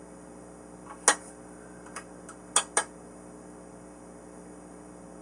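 Scattered sharp clicks of a hex driver working the wing bolts of a foam RC plane: a loud one about a second in, a pair near three seconds and another pair near the end, over a faint steady electrical hum.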